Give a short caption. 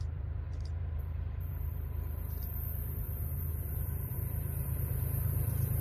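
CN freight train's GE diesel locomotives approaching, their low engine rumble growing steadily louder.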